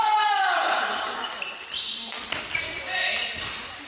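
Badminton play in a large, echoing gymnasium. A drawn-out call falls in pitch at the start, then two sharp racket strikes on a shuttlecock come in quick succession about two and a half seconds in, with fainter voices from other courts.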